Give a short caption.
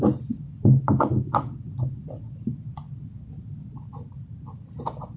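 Light clicks and knocks from a small homemade speaker box being handled and a USB cable plug being pushed into its port.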